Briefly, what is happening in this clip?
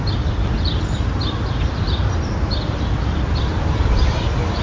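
Outdoor ambience: birds chirping in short scattered calls over a steady low rumble.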